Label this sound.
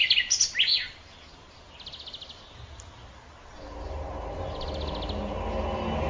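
bird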